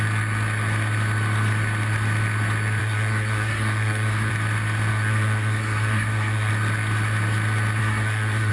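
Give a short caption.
RC model Piper L-4 Grasshopper's motor and propeller running at a steady speed.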